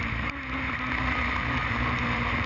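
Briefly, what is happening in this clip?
Formula BMW single-seater's 1.2-litre four-cylinder engine, recorded on board, running hard on track. The engine note climbs and drops several times as the car accelerates and changes gear.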